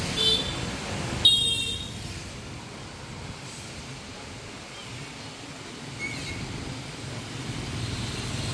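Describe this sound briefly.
Busy street traffic dominated by motorbike and scooter engines running, with short horn toots.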